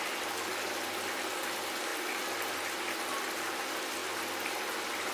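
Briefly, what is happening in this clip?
Mutton curry gravy simmering uncovered in a steel pan on a low flame: a steady bubbling hiss.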